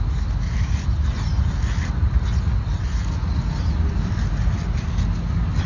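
Scandi-ground bushcraft knife shaving feather-stick curls down a split wooden stick: a series of light scraping strokes over a steady low rumble.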